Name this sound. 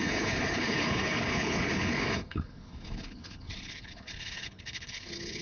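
gas torch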